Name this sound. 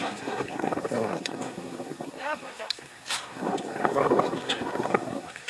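tractor engine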